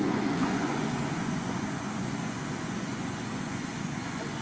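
Steady outdoor background rumble with no distinct events.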